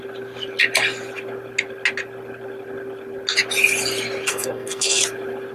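Pages of a glossy printed program book being handled: a few light paper taps and scrapes, then a page turned with a papery rustle from about three and a half to five seconds in.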